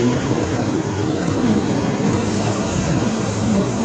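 Steady outdoor city ambience: an even hum of distant traffic with no single event standing out.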